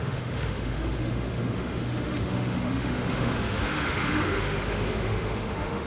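Road vehicle passing through a city square: a steady low engine hum, then a swelling and fading pass that peaks about four seconds in.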